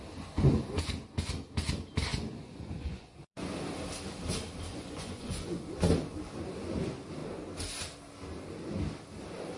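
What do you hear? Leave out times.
Hot water extraction wand sucking across carpet: a steady suction hiss broken by a string of short, loud hissing bursts as the wand is stroked back and forth.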